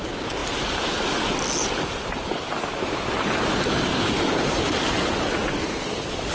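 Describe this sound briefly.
Sea waves breaking and washing over a pebble shore.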